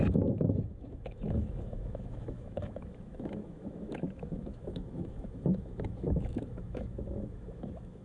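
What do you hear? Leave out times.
A Jackson Big Rig plastic fishing kayak knocking and bumping irregularly as the angler works a big fish on rod and reel, over a steady low rumble.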